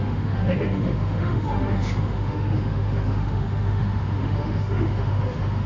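Scattered, indistinct voices of nearby people over a steady low hum of outdoor city noise.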